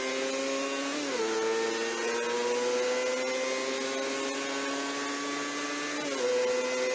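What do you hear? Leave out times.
1990 Kawasaki ZXR250's inline-four engine at full throttle, revving high, around 17,000 rpm on the tachometer, through an aftermarket Beet exhaust. The pitch climbs.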